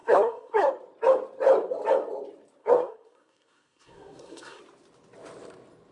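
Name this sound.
dog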